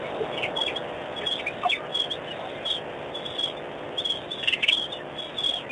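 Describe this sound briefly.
A flock of birds chirping.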